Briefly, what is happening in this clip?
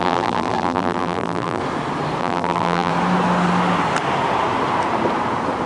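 Steady city street traffic noise.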